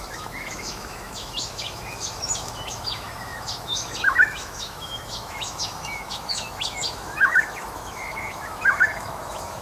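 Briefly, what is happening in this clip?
Wild birds calling.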